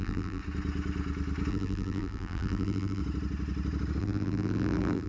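Royal Enfield 650 parallel-twin motorcycle engine running through an aftermarket exhaust as the bike is ridden slowly. The note stays steady, with a brief shift near the end.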